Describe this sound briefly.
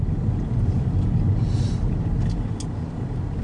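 A car driving along a road, heard from inside the cabin: a steady low rumble of engine and road noise.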